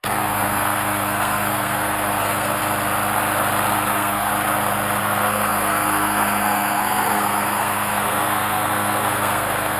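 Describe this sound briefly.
Troy-Bilt TB230 21-inch walk-behind lawn mower's small gasoline engine running steadily at full speed while cutting grass.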